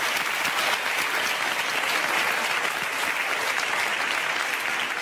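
Studio audience applauding, a steady dense patter of many hands clapping.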